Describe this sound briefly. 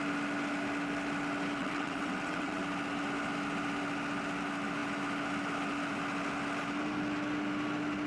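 Mahindra 8560 tractor's diesel engine running steadily while the loader hydraulics are worked for a relief-pressure test.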